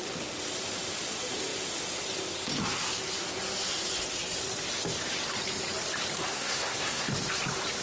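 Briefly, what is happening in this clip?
Water running steadily with scattered knocks and clatter.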